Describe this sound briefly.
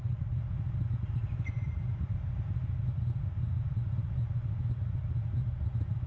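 Steady low rumble picked up by the outdoor microphone of an eagle nest camera.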